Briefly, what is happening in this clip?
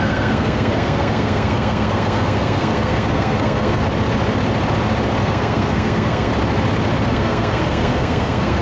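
Steady, loud engine noise from heavy rescue vehicles and equipment running at a crash extrication.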